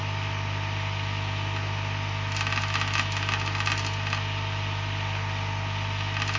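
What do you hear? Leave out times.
Aoyue INT852A+ hot air rework station running with a steady hum while heating a chip on a circuit board.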